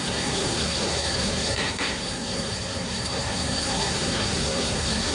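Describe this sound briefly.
Small bench lathe running steadily with a high whine while boring out a connecting rod's bronze small-end bush.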